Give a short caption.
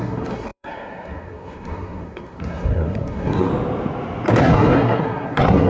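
Stunt scooter rolling and landing on a wooden bank ramp.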